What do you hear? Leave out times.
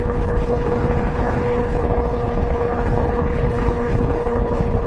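Yamaha R1 crossplane inline-four with an aftermarket Competition Werkes exhaust, cruising at a steady engine speed, heard from the rider's helmet over heavy wind rumble.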